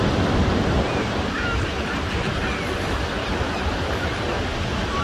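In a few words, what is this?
ocean surf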